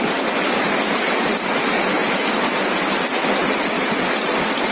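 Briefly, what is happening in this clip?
Heavy rain pouring down in a steady, dense hiss, with three brief dips.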